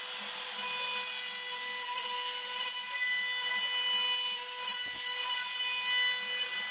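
Makita router on a CNC machine cutting slots through a wood panel: a steady high-pitched whine from the spinning router motor over the rasp of the bit chewing through the wood.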